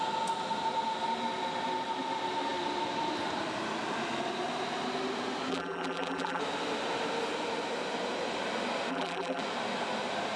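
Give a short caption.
Berlin S-Bahn electric trains' traction motors whining up in pitch as trains accelerate away from the platform.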